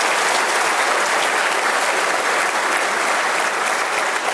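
A large audience applauding, with dense, steady clapping from many hands in a hall.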